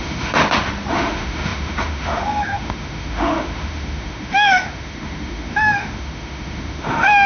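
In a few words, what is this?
cat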